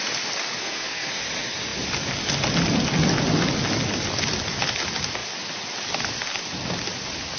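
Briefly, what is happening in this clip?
Heavy thunderstorm rain pelting down steadily.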